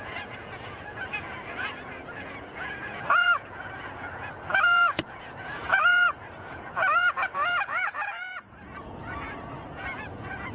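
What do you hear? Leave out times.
A flock of Canada geese honking overhead in a continuous chorus.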